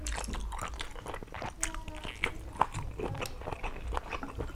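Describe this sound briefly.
Close-miked mouth sounds of a person eating stir-fried seafood instant noodles: steady chewing and biting with many small wet clicks and smacks.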